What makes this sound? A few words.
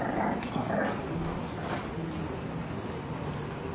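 puppy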